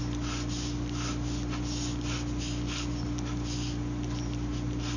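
Ballpoint pen scratching on paper as lines are drawn, a string of short irregular strokes, over a steady low hum.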